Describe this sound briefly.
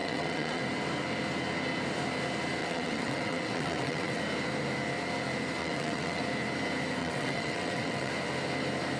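Tractor engine running steadily under load, pulling a field cultivator, with a steady high whine over it.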